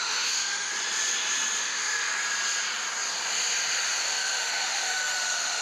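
F-35B Lightning II's jet engine (Pratt & Whitney F135) running as the jet taxis past: a loud, steady rush with a high whine that rises a little at first, then slowly sinks in pitch as the aircraft rolls by.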